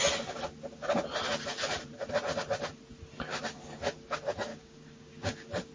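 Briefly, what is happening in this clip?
Ballpoint pen scratching on paper in quick sketching strokes.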